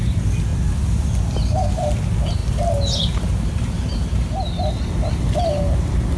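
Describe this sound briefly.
Outdoor birdsong.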